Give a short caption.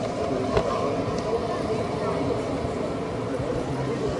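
Indistinct chatter of spectators over a steady outdoor background.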